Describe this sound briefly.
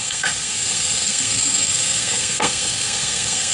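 A hand tool striking bamboo in steady blows.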